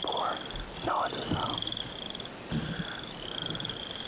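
High, rapid pulsed trills from a calling animal, each about half a second long, repeated several times with short gaps, under faint whispered speech.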